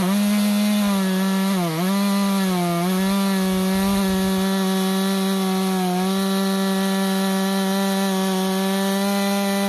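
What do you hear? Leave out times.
Echo CS-620P two-stroke chainsaw running at high revs, cutting wood.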